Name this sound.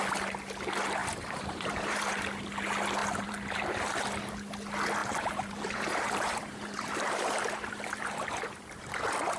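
wading footsteps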